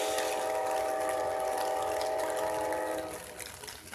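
Diesel freight locomotive's multi-chime air horn sounding one long steady blast that cuts off about three seconds in, with the next blast starting right at the end.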